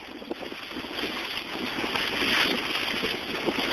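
Skis scraping and hissing over crusty, packed snow during a downhill run, with wind rushing over the microphone; the sound grows louder as speed builds.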